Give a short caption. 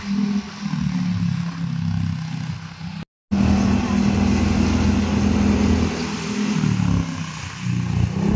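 A motor vehicle's engine running on the road, its pitch rising and falling again and again as it speeds up and slows down.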